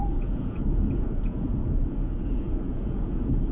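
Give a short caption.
Steady low rumble of a car's road and engine noise heard from inside the cabin while driving, with a faint hum and a few light clicks.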